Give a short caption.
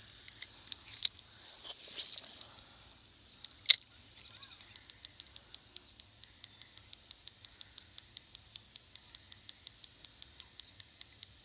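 Spinning reel at work.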